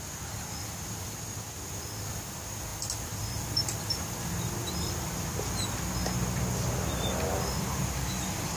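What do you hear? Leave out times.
Steady high insect chirring over a low outdoor rumble.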